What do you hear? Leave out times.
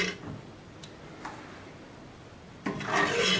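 A metal ladle scraping against the inside of a pressure-cooker pot while scooping out rice pudding, in three short rasping strokes.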